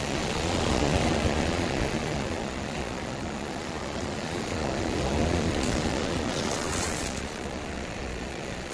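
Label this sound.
ocean waves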